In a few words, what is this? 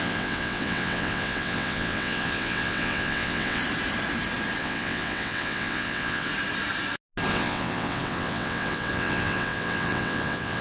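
factory machinery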